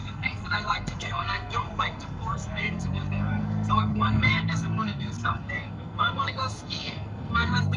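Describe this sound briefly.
Indistinct speech, most likely the woman in the played interview, over a steady low hum.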